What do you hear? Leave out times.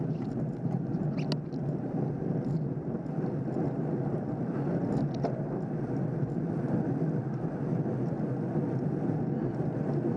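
Steady, low road and wind noise from a road bike ridden uphill in a pack, picked up by a camera mounted on the moving bike, with a few faint clicks.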